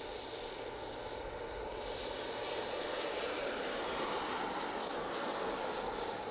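Electric ducted fan of a scale RC jet, a 90 mm Wemotec unit, giving a high whine over a rushing hiss. It grows clearly louder about one and a half seconds in as the throttle opens for the takeoff run on grass.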